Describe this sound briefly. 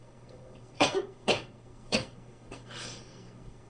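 A young woman coughing into her fist: four short, sharp coughs with pauses between.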